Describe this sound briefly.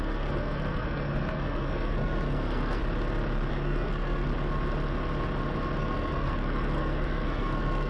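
Washington Metro train running, heard from on board.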